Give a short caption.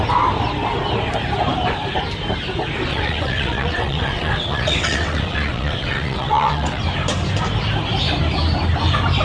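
Chickens clucking now and then, with a few light metal clinks over a steady low hum.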